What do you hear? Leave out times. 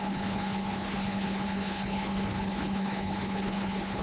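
Steady electrical mains hum over a hiss.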